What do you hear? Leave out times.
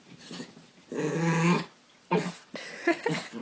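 Miniature pinscher growling in several short bursts: a play growl while wrestling with a cat, not a real fight.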